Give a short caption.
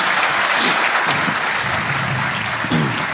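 Audience applauding, fairly quiet, with a few voices among it.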